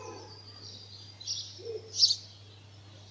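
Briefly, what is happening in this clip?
Dawn chorus of garden birds: many short high chirps and trills throughout.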